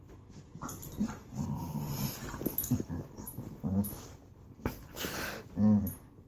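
A dog growling in play while mouthing and tussling with a person's socked feet, in short, broken growls mixed with rustling of bedding. The growls are play growls, not aggression.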